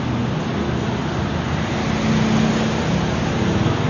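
Steady low mechanical hum and background noise, with a faint held tone partway through.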